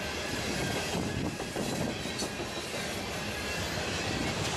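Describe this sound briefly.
Norfolk Southern freight train of loaded covered hopper cars rolling past close by: a steady rumble of steel wheels on rail, with sharp clacks as the wheelsets cross rail joints.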